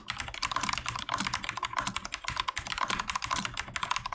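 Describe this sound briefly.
Fast typing on a Corsair K70 MK.2 Low Profile mechanical keyboard with Cherry MX Low Profile Speed Silver linear switches.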